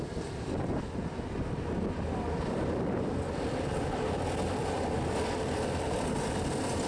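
A pack of racing karts' small engines running hard together in a dense, steady buzz, growing a little louder from about four and a half seconds in as the karts come through the turn toward the microphone.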